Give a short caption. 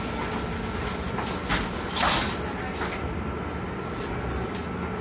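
Solaris Urbino 12 IV city bus standing at a stop with its engine idling in a steady hum.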